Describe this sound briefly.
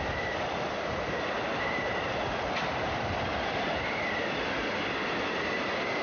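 Hurricane-force wind blowing steadily, with a thin whistle that wavers in pitch, the sound of wind through wires and structures.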